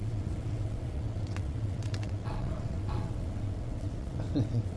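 A dog gnawing a dried lamb-ear chew held in a hand: a few faint clicks of teeth on the tough treat, over a steady low machinery hum. A brief squeak comes near the end.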